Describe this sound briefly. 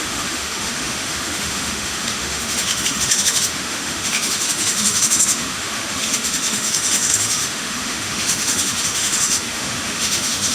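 Scraping of a thin stick worked by hand, in short repeated strokes.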